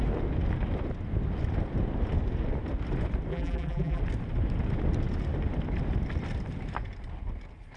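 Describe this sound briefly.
Wind rushing over the rider's camera microphone as a mountain bike descends a dirt forest trail, with the tyres rumbling and the bike rattling over bumps.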